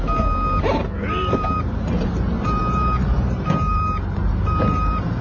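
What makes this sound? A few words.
reversing alarm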